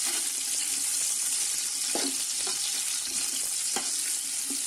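Freshly added sliced onions frying in hot oil, a steady high sizzle, with a few faint knocks.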